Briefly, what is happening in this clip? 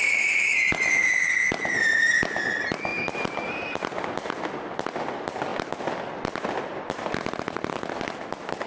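Argento Hermes 20 mm compound firework battery firing at full power.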